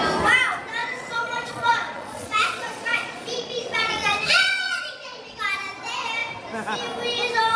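Children's high-pitched voices, many at once, talking and calling out over each other in a large hall. A denser crowd noise fades out about half a second in.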